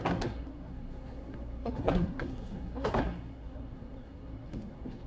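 A drill squad's shoes stamping on a wooden floor as the men march into line, halt and face front: a few short thuds, the loudest about half a second, two and three seconds in, over a steady low hum.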